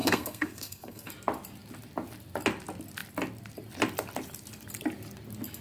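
A spatula stirring a thick masala paste in a stainless steel pot, knocking and scraping against the pot's sides and bottom in irregular strokes about once or twice a second.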